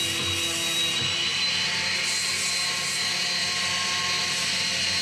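Electric random orbital sander running against a wooden cutting board, a steady high whine over a constant hum.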